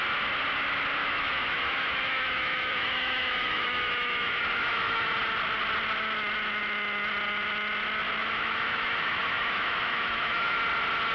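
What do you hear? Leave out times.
Motorcycle engine running at road speed, its pitch rising and falling gently with the throttle over a steady rush of noise.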